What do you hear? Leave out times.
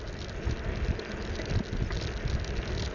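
Wind rumbling on the microphone, mixed with road noise from riding along a road.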